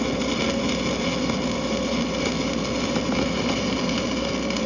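Stick welding arc on a 7018 electrode burning steadily as a bead is run.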